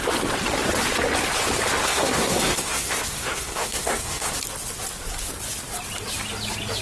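German Shepherd panting while dogs push through grass and brush: dense rustling of vegetation, loudest about two seconds in, with a sharp snap about four seconds in and quieter rustling of footfalls afterwards.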